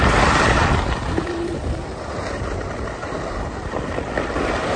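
Skis sliding and scraping over packed, groomed snow, with a louder scrape in the first second and then a steady hiss, mixed with wind rushing on the microphone.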